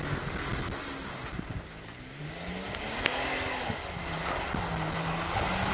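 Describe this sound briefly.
Toyota FJ Cruiser's V6 engine revving up and down in repeated swells as it spins donuts in mud, with the rushing noise of its wheels spinning and throwing mud.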